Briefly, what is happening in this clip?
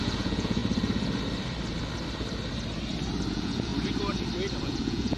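Helicopter coming in to land, its rotor beating rapidly under a steady engine whine that slowly rises and falls in pitch.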